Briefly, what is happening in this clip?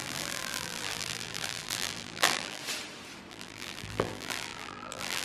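Aluminium foil crinkling and rustling as a sheet is pulled out and spread over a metal baking tray.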